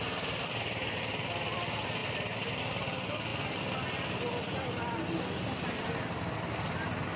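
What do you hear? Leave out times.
Busy outdoor market ambience: a steady, loud noise with scattered voices of the crowd mixed in.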